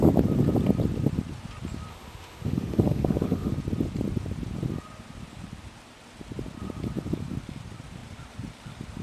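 Wind buffeting the microphone in three gusts of low rumble, each lasting a couple of seconds.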